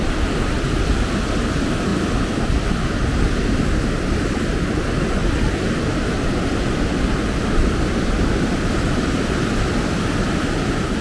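Ocean surf breaking and washing up the sand as a steady rushing, mixed with a low rumble of wind on the microphone.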